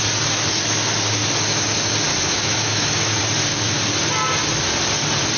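Chopped onions, tomatoes, garlic and green chillies sizzling steadily in oil in a pan over a high gas flame, with a low steady hum underneath.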